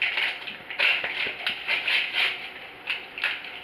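Plastic-and-paper peel pouch of a 60 ml syringe crinkling and rustling in a run of short bursts as it is peeled open, with a sharper snap near the end.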